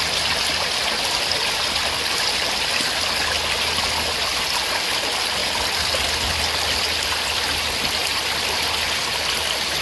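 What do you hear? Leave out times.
Mountain creek flowing steadily: an even, unbroken sound of running water.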